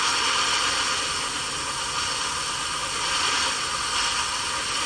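Airbrush hissing steadily, a continuous stream of compressed air blown over a model canopy to dry off a light coat of tint.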